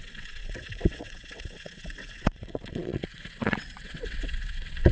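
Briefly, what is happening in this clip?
Underwater sound on a shallow coral reef, heard through a submerged camera: dense, scattered clicking and crackling throughout.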